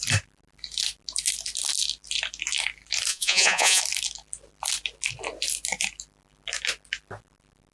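Thin plastic piping bag crinkling and rustling in irregular crackles as it is squeezed and wrung out by hand, densest in the middle, with a light tap near the start.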